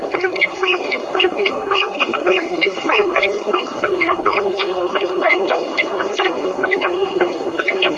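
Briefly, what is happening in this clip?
Peregrine falcons calling at the nest box as the male comes in beside the female.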